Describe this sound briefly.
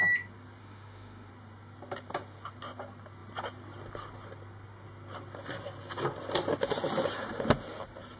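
Microwave oven running with a steady hum as it finishes cooking.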